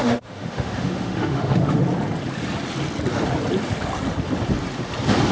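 Steady wind noise on the microphone and sea washing around a fishing boat at sea, cut by a sudden short dropout about half a second in.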